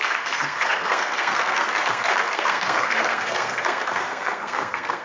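Audience applauding, dense clapping that begins at once and dies away near the end.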